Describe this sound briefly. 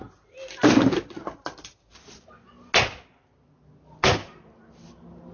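Splitting maul striking and splintering wood, four sharp blows; after each of the first two, broken pieces clatter down onto the paving slabs.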